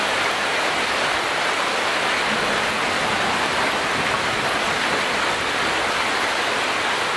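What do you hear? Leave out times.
Shallow stream water flowing fast over a stony bed, a steady rushing hiss with little low rumble.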